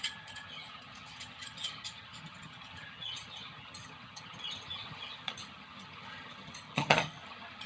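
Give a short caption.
Steel wire beaters of an electric hand mixer clicking and clinking as they are handled and pushed into the mixer's sockets.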